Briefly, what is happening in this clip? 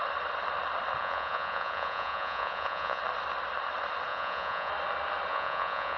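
CB radio receiver hiss and static, a steady band of noise.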